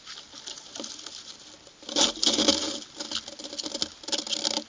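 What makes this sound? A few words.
footsteps in snow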